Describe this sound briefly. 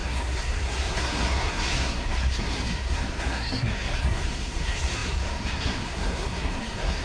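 Covered hopper cars of a freight train rolling past close by: a steady heavy rumble of steel wheels on rail, with wheel clicks and brief faint squeals here and there.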